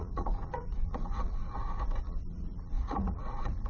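Scattered light clicks and scrapes of rubber loom bands being stretched and wrapped around the pins of a plastic loom, over a steady low hum.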